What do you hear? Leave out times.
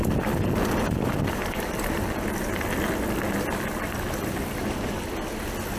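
Wind buffeting the DJI Pocket 2 camera's microphone during a mountain bike ride, a loud low rumble mixed with tyre and trail noise.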